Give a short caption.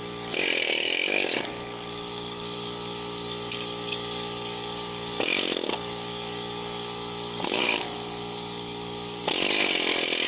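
Pneumatic air hammer with a flat chisel bit chattering in bursts against a seized, chewed-up fastener on the front wheel hub, cutting grooves in it to work it loose.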